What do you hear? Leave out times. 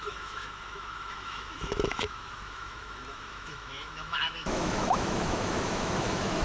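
Muffled underwater sound from a camera held beneath the surface of a rocky river, with a few sharp knocks.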